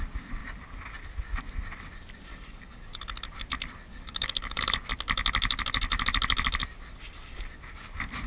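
Metal tent peg being worked into crusted snow at the edge of a lavvu's canvas: a rapid rasping scrape lasting about two and a half seconds midway, amid light knocks and handling rumble.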